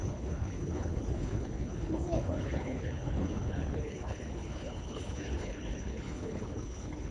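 Steady low rumble of a moving escalator with indistinct chatter of voices around it.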